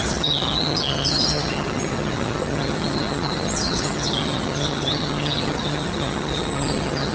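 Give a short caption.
Steady wind noise over a grain field.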